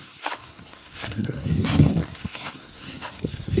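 Footsteps walking through dry grass, about two steps a second.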